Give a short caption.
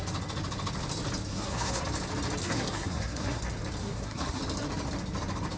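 Steep-slope monorail car's drive unit running steadily as the car climbs a steep grade on its single rail, an even mechanical sound with no change in pace.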